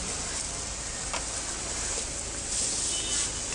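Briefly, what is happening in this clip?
Busy street ambience.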